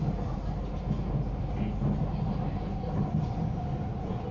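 Interior running noise of a C151A metro car: a steady rumble from wheels on rail, with a steady hum from the traction motors, described as echoey. Two short thumps from the running gear come late, the louder just before the end.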